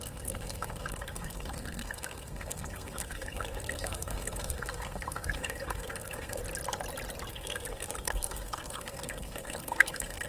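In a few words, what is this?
bone flute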